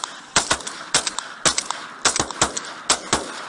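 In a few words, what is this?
shotgun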